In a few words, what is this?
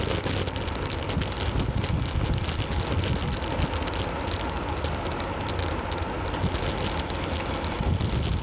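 wind noise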